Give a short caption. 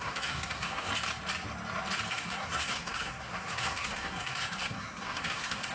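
Battery-powered toy fishing game spinning its pond: the small motor runs under a fast, continuous plastic clicking and rattling of the gears.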